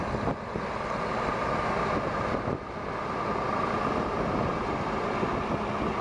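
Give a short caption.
Cummins 10.8 L inline-six diesel engine of a 1995 Ford LT9000 mixer truck running.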